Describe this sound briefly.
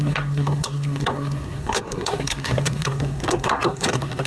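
Ordinary pliers clicking and scraping on a spring hose clamp as it is worked loose on a rubber radiator hose: a long string of irregular, sharp metal clicks. A steady low hum runs underneath.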